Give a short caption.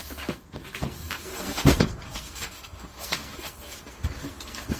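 Cardboard boxes of old books being rummaged through and shifted.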